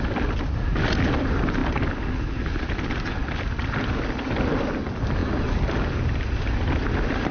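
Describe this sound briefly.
Wind buffeting the microphone of a camera on a mountain bike descending a wet dirt singletrack, under the rumble of the knobby tyres on the dirt and the bike's rattle, with scattered knocks from bumps.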